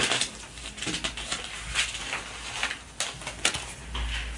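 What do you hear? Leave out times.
Pages of a book being turned and leafed through: faint, scattered paper rustles and flicks.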